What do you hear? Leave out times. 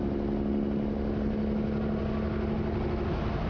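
Kenworth semi-truck's turbo diesel engine pulling a loaded lowboy at highway speed, heard from outside the cab over wind and tyre noise.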